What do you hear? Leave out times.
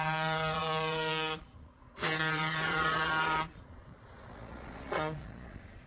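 Truck air horn blowing several tones at once as a Scania truck passes.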